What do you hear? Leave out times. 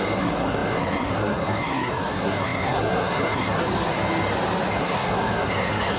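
Scale RC truck's sound module playing a reversing beeper.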